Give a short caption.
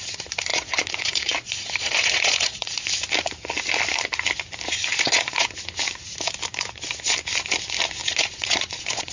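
Crinkling and rustling of a cornstarch box's inner bag as it is squeezed and shaken in the hands to pour the powder into a plastic tub: a steady run of small crackles with short pauses.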